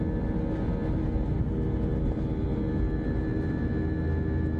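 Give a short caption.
Airbus A320 jet engines at takeoff thrust, heard from inside the passenger cabin as a loud, steady whine over a low rumble.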